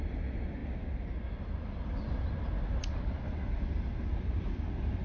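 Steady low rumble of a distant freight train, an electric locomotive hauling hopper wagons, passing. Two sharp clicks cut through it, one about three seconds in and one near the end.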